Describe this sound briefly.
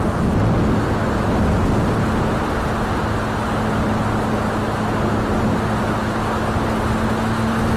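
Multiplex FunCub RC plane's electric motor and propeller running steadily in flight, heard from the plane's own camera: a droning hum that shifts slightly in pitch under heavy wind rush.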